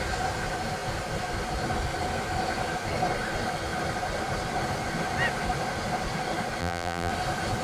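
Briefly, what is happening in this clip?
Hair dryer running steadily, a fan-motor whoosh with a constant whine, drying a newborn kitten's wet fur.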